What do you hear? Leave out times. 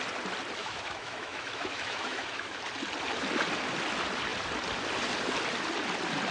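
Bow wave of a sailing ship under way at about 4 knots, heard from the bowsprit.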